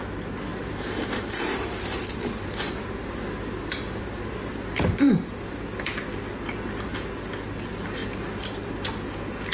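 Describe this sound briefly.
Close-miked eating of soy-marinated raw black tiger prawns: scattered wet clicks and crunches as shells are peeled and bitten, with chewing and sucking over a steady low background hum.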